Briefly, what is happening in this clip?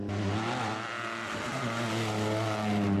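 Rally car engines under hard throttle, pitch climbing and dropping again and again as they rev through gear changes and lift for corners. The sound jumps abruptly several times from one car to the next.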